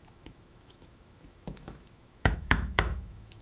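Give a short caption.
A hard plastic camcorder battery case being forced open with a screwdriver and hammer: irregular knocks, taps and plastic cracking in several dense bursts, with quieter pauses between them.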